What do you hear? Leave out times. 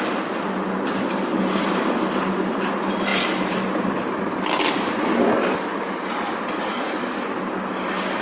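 Small clicks and taps of a microscope objective's metal lens parts being handled and fitted back together, over a steady background hiss.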